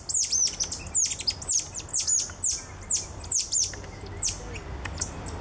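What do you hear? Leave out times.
Cotton-top tamarins chirping.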